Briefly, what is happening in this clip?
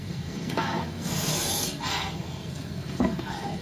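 People eating a rice meal by hand.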